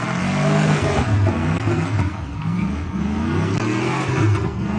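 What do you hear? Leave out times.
Pickup truck doing a burnout.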